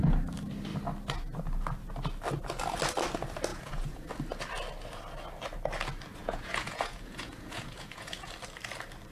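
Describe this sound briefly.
Cellophane wrapper on a trading-card box being torn and crinkled by hand, in intermittent crackles, with cardboard boxes handled and a few louder knocks.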